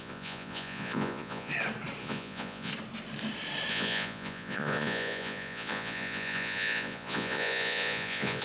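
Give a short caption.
Irregular rubbing and scraping with a few sharp knocks as a toilet flush pipe is worked loose and pulled out from between the cistern and the pan.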